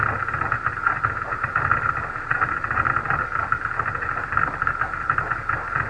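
Steady crackling static hiss on the launch-control radio voice loop, a pause between callouts with a low rumble under the hiss.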